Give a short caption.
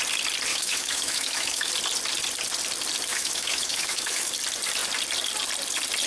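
Chapli kababs shallow-frying in hot oil in a metal pan, a steady, dense crackling sizzle.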